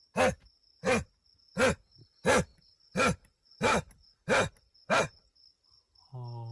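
An animal barking: eight loud barks, evenly spaced about two-thirds of a second apart, over a steady high chirring of crickets.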